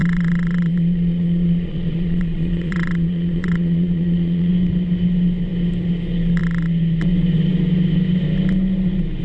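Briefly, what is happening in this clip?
SEAT Ibiza's engine droning steadily inside the cabin at highway speed, over tyre noise from the wet road.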